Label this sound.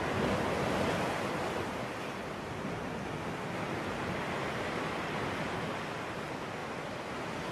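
waves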